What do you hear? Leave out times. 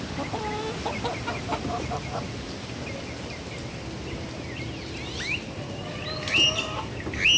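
Hens clucking while feeding.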